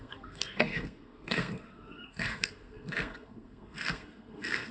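Kitchen knife slicing a lettuce leaf thinly on a wooden cutting board: six even strokes, each a crisp cut through the leaf ending in a knock of the blade on the board, about one every three quarters of a second.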